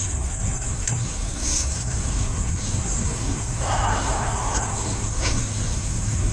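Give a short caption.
Steady high-pitched chorus of insects in the bush, with a few light clicks from the fishing rod and reel being handled.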